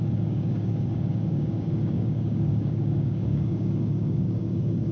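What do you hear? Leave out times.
Steady, even roar of a Boeing 777-300ER's GE90-115B turbofan engines and rushing air, heard inside the passenger cabin at a window seat in flight.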